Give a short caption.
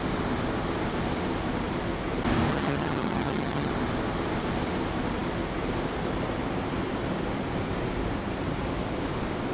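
Ocean surf: a steady wash of waves breaking, with some wind.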